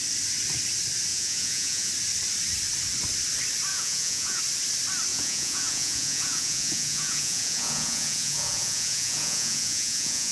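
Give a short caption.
Outdoor ambience dominated by a steady, high-pitched insect drone.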